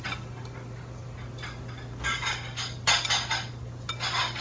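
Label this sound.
dishes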